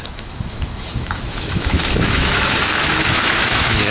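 Rustling and rummaging close to the microphone, a hand searching through a bag or pocket, growing louder toward the end, with a few soft knocks about two seconds in.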